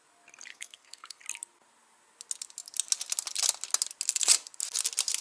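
A table knife cutting into a soft cocoa-coated crumb cake, crinkling the foil cupcake liner beneath it: a dense run of sharp crackles in the second half, after a few lighter clicks in the first couple of seconds.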